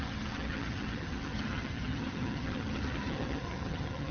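Steady rush and splash of water flowing in thin sheets down the steps of a rooftop stepped cascade fountain.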